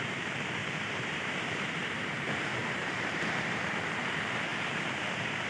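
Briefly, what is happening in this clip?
Floodwater of a swollen river rushing and cascading over a broken concrete bridge deck: a steady, unbroken rush of water.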